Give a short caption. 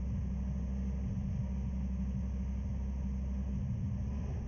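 Motorcycle engine running steadily under way, with wind noise on the microphone.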